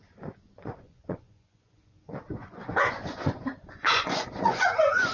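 A Pekingese puppy barks at play: a sharp bark about two and a half seconds in, then a louder bark that trails into a falling, whining cry. Before that there is only faint rustling.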